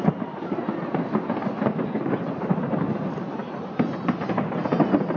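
A large fireworks display going off continuously: dense, rapid crackling and popping of many shells at once. A sharper burst of bangs comes about four seconds in.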